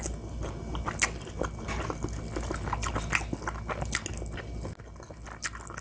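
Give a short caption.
Close-up chewing of a mouthful of conch rice, full of wet mouth clicks and smacks, while a wooden spoon stirs and scrapes rice in a ceramic bowl.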